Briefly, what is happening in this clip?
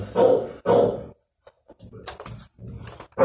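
Dog barking repeatedly in quick runs of short barks.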